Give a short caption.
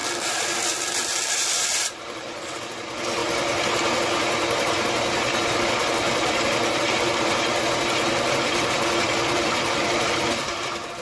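Vertical band saw cutting out a sheet-metal blank, the blade rasping steadily through the metal.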